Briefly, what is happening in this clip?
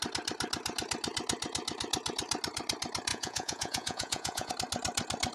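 Petter-type single-cylinder diesel engine running steadily, a fast even chug of firing strokes, as it belt-drives a water pump.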